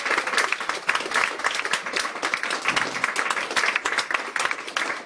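Small club audience applauding, a dense patter of hand claps.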